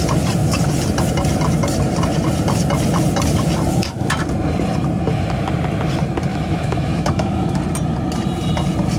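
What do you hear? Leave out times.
Flat metal spatula scraping and clinking against a steel wok as eggs and green peas are stirred and scrambled, over a steady low rumble.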